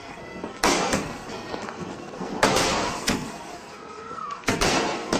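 Fireworks going off: about eight sharp bangs, some in quick pairs, with a steady hiss between them.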